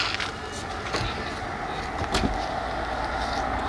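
Police patrol car running with a steady hum, and a couple of short knocks as its open door is handled.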